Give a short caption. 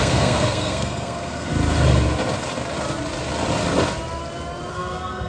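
Cat compact track loader's diesel engine and forestry mulcher head running hard while the mulcher grinds through brush and small trees. A whine rises and falls in pitch as the head takes and sheds load.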